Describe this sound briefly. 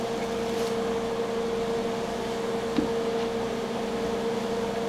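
Steady electric hum of the aquarium's air pump and water-current pump: one even tone.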